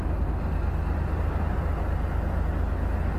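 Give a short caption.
TEM18V diesel shunting locomotive hauling open freight wagons over a level crossing.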